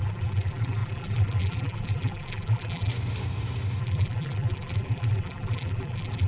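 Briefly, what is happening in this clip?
Beckett oil burner firing steadily on an old oil boiler: its blower motor, pump and flame make a loud, steady low hum.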